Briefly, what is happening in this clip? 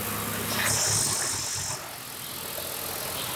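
Diesel engine of a wood chipper running steadily with a constant low drone.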